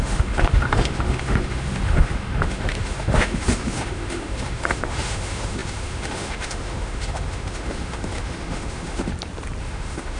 Ecole élémentaire Pérey, Cronenbourg Ouest, Strasbourg, France - Schoolyard with buses passing
Schoolyard with some buses passing around in the afternoon
8 November 2016, 16:27